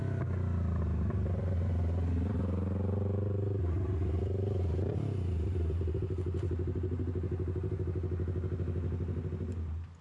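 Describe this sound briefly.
Yamaha MT-03's parallel-twin engine running through an SC-Project full exhaust: the revs rise briefly.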